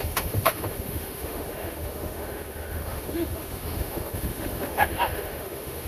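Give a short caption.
Wind buffeting the microphone on the open deck of a sportfishing boat, in uneven gusts over the boat's running noise and the sea, with scattered sharp clicks and knocks.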